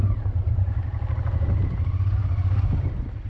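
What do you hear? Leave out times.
Honda Transalp motorcycle engine running as the bike is ridden: a steady low drone, its note rising and falling a few times.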